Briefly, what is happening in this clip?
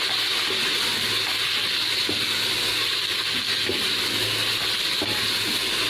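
Mutton pieces sizzling steadily in hot ghee in an aluminium pressure cooker, stirred with a wooden spoon that scrapes and knocks lightly against the pot now and then. The meat is being seared until it changes colour.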